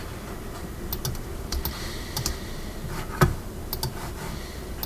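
Light clicks of a computer mouse and keyboard, about ten taps at uneven intervals over a faint room hum.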